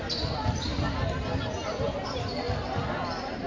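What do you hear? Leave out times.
Basketball bouncing on a wooden gym floor during play, with steady chatter from players and spectators around the court.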